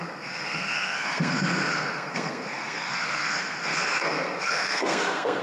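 Radio-controlled stadium trucks running on an indoor dirt track: motors whining up and down with the throttle and tyres on the dirt, with a few sharp knocks.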